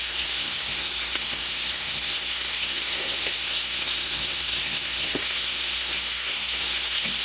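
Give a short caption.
Sliced white onion frying in melted butter in a nonstick pan, a steady sizzle.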